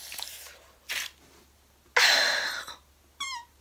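Hair-removal wax strip ripped off the armpit in one sudden pull about two seconds in, followed by a short high-pitched yelp; breathy sounds while bracing before it.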